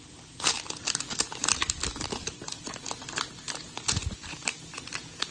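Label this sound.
foil wrapper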